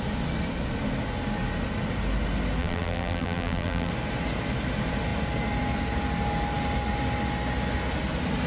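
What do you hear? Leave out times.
Dongfeng vacuum sweeper truck running in operation: its engine and suction fan make a steady, heavy low drone.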